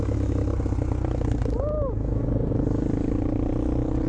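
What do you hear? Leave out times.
Honda 400EX quad's single-cylinder four-stroke engine running under load while riding, its pitch rising and falling as the throttle is worked.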